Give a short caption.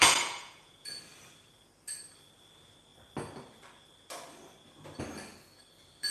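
Drinking glasses and plates set down and moved about on a kitchen countertop.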